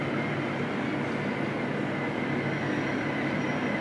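Steady road and traffic noise of a vehicle moving along a city street, with a faint high tone for about a second near the end.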